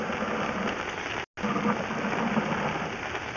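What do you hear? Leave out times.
Steady crackling and scraping of a sewer inspection camera and its push rod being pushed through a cast iron sewer line, the head bouncing over corrosion scale.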